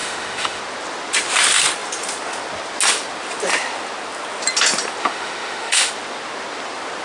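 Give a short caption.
Sharp metallic hammer blows on steel track parts at irregular intervals.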